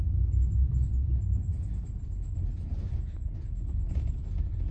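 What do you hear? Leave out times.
Bus engine and road rumble heard from inside a moving bus.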